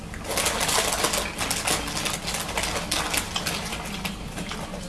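Crinkling and crackling of a plastic chip bag being handled close by. It is dense for about three seconds, then thins to scattered crackles.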